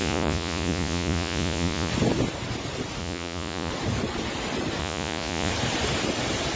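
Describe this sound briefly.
Steady rushing of heavy rain and distant waterfalls.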